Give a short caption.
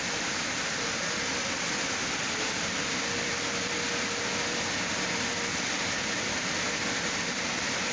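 Christ automatic car wash's air dryer blowers running, a loud, steady rush of air.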